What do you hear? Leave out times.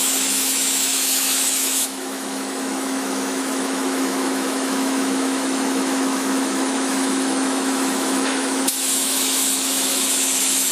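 Compressed-air paint spray gun hissing while spraying a bumper in a paint booth, the hiss coming and going in stretches over a steady machine hum.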